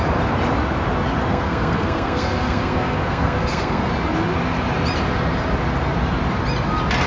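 Steady outdoor background noise with a steady low rumble, and short, faint high chirps from birds every second or so.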